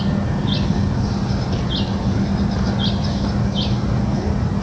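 A small bird chirping repeatedly, short high chirps about two a second, over a steady low hum.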